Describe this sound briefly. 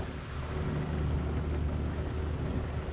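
Outboard motor on a small jon boat speeding up.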